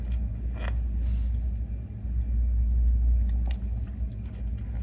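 Steady low rumble with a few faint, small clicks as tiny resin-printed teeth are handled and pressed into a small resin figure with the fingers.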